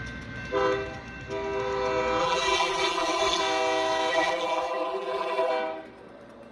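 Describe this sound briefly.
Diesel freight locomotive sounding its horn for a grade crossing: a long blast, a shorter one, a brief toot and a final long blast, over the steady rumble of the engine and train.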